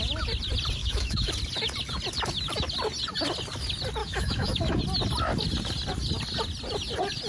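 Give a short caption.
A flock of chickens feeding: many chicks peeping in a constant high chorus, with hens clucking among them.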